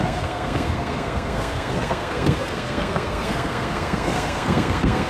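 A kayak moving fast across a lake: water rushing and splashing along the hull, with wind buffeting the microphone. A faint steady whine runs under it, and there are a couple of sharp knocks, about two and a half seconds in and again near the end.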